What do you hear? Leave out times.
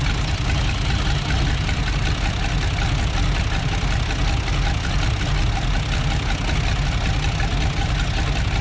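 A 40-year-old John Deere tractor's diesel engine running steadily at speed while turning a PTO dynamometer.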